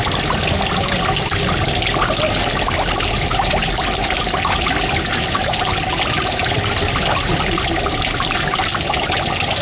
teltow, marktplatz: brunnen - the city, the country & me: fountain
the city, the country & me: october 1, 2011
Teltow, Germany